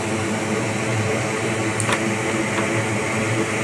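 Steady fan-like hiss with a low hum from the repair bench, with a few faint light clicks about two seconds in.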